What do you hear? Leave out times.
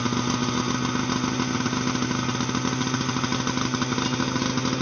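PS 8 portable fire pump's engine running hard as it pumps water.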